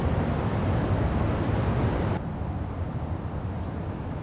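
Steady rush of flowing river water. About halfway through it drops suddenly to a quieter, duller rush.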